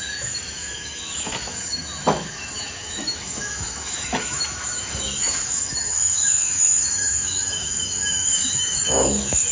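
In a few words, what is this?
insects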